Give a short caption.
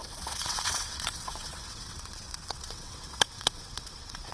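Wood campfire crackling with scattered sharp pops, over a steady sizzle of diced potatoes frying in a pot hung above the flames.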